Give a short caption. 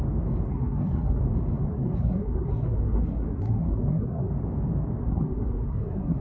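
Steady low road rumble inside a moving car's cabin: tyre and engine noise while driving, with a few faint small clicks.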